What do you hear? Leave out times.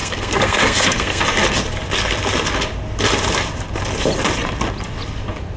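A folded paper letter being handed over and unfolded.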